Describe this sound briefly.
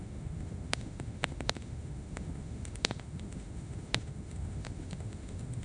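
Wood campfire of split logs stacked in a cone, crackling with irregular sharp pops over a low rumble of flame. A steady high-pitched hiss of grasshoppers runs underneath.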